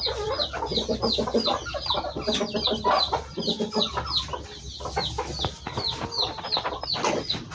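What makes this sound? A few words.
chickens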